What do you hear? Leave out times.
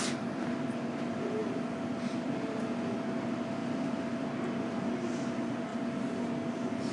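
JR Kyushu 815 series electric train standing still: the steady hum of its onboard equipment.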